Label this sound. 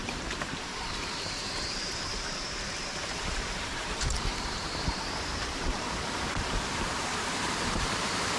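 stream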